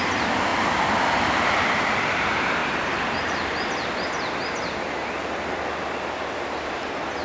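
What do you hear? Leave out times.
River water flowing steadily.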